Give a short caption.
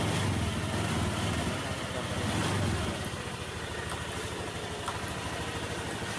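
Honda Airblade 150 scooter's single-cylinder engine, running on a freshly fitted NGK Iridium spark plug.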